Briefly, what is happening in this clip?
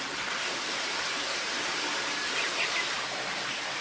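Spring water running and splashing steadily in a continuous, even rush.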